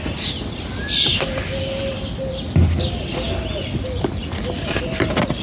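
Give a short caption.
Small birds chirping at intervals, with a few soft taps and rustles of a hardback picture book's pages being handled and turned.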